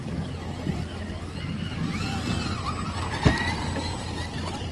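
Small-scale RC crawler trucks' electric motors and drivetrains whining, the pitch rising and falling with the throttle, loudest as a truck passes close. A single sharp knock about three and a half seconds in.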